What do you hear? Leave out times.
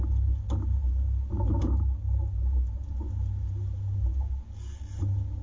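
Steady low rumble aboard an aluminum fishing boat.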